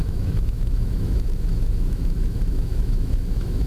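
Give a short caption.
Car driving at town speed: a steady low rumble of road and engine noise.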